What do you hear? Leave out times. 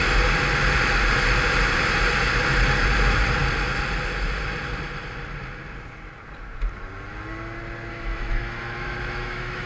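Peugeot Vivacity 50cc scooter riding, its derestricted variator drive pulling, with wind rushing over the microphone.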